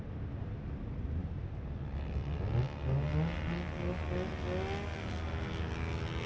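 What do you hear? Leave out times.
Trials motorcycle engines running and being revved.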